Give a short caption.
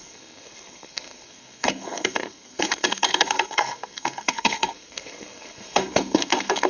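Plastic Littlest Pet Shop figurines tapped in quick hops on a hard tabletop, making rapid clicking knocks.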